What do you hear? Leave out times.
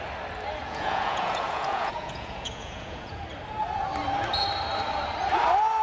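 Live college basketball game heard from the stands: a basketball bouncing on the hardwood court under a steady murmur of crowd voices. Several brief swells of crowd noise rise out of it.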